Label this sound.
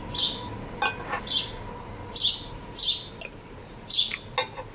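bird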